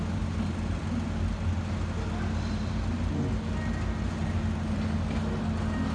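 Steady low hum of a motor vehicle's engine and city street traffic, with a constant drone and no sudden sounds.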